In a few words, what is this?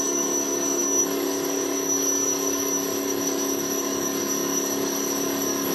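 diesel engine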